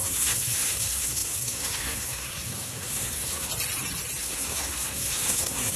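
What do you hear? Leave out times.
Water running steadily from a kitchen sink's pull-down sprayer, splashing over two puppies and into the sink.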